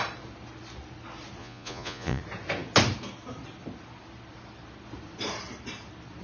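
Knocks and clatters of things being handled in a kitchen: a scatter of sharp knocks, the loudest a little under three seconds in, then a brief scraping rustle near the end.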